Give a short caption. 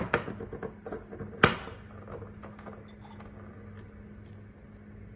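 A cooking spoon knocks and clinks against a metal pot of soup.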